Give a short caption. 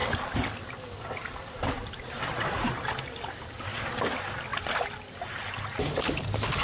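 Water splashing and sloshing.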